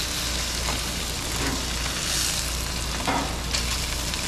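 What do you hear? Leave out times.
Freshly flipped shark fillets in a butter marinade sizzling steadily on a hot copper grill mat, with a few short knocks of a metal spatula against the mat.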